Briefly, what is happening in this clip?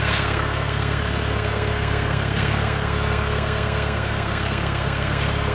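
Tractor diesel engine running steadily at a slow pace while pulling a loaded trailer, with a few light knocks from the trailer.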